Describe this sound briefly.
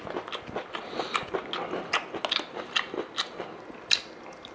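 A person chewing and crunching mouthfuls of salad vegetables, with many small clicks as a plastic fork picks at the food in a plastic bowl.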